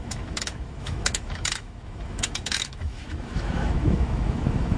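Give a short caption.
Hand ratchet wrench clicking in several short bursts as a 14 mm hex bit loosens the rear differential drain plug.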